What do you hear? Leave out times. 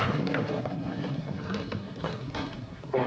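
Thunder.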